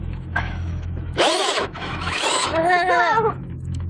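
A radio-controlled toy truck's electric motor whirring, with a child's high squeal about one and a half seconds in and more excited high-pitched vocal sounds near the end.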